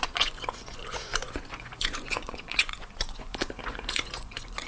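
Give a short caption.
Close-miked eating sounds: a woman sucking and chewing sea snail meat picked from the shells by hand, with many small irregular clicks and crackles.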